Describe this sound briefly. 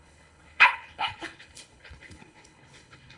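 Shiba Inu dog giving short yips at a cat.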